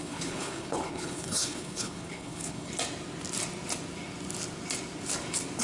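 A wooden slotted spatula cutting into baked oatmeal in a glass baking dish, making faint, irregular clicks and taps as it strikes the glass, about a dozen over several seconds.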